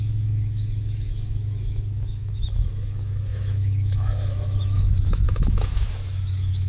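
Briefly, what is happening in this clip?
Outdoor ambience.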